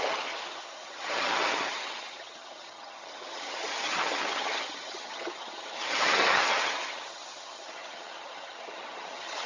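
Small waves of the Sea of Azov breaking and washing up a shell-and-sand beach. The surf comes in swells every two to three seconds, the loudest about six seconds in.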